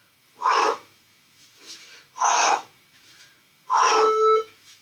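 A man breathing out hard three times, about every second and a half to two, with the effort of a rotating plank. About four seconds in, a phone starts a repeating beep, a WhatsApp alert.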